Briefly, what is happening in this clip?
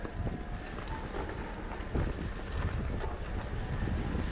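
Wind buffeting the microphone of a camera on a moving mountain bike, with tyres rolling and rattling over a dirt trail.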